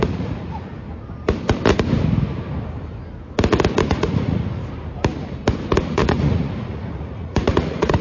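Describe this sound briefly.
Fireworks display.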